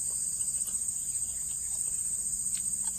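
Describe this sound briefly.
Steady high-pitched insect chorus, with a few brief slurps of noodles.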